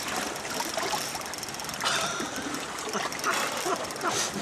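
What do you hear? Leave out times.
Sea water sloshing and splashing irregularly against a boat's hull in a light swell, with a few small knocks.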